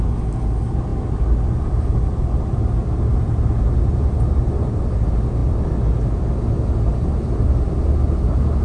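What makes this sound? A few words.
rumble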